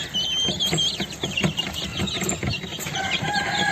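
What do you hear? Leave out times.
A group of lavender Cochin chicks peeping and clucking while they peck at feed in a bowl.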